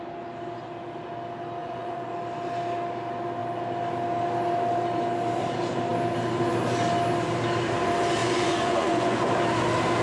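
Freight train led by a GE ET44AC diesel locomotive approaching at speed, the rumble growing louder over the first half and then holding, with a steady high-pitched hum throughout and a few sharp high squeals or clicks late on.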